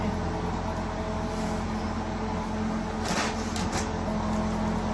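A steady machine hum, like a fan or heater running. About three seconds in there is a single short, sharp clatter, then a couple of faint clicks.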